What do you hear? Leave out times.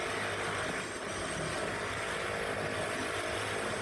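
Handheld power tool breaking up paving tiles, running steadily under load.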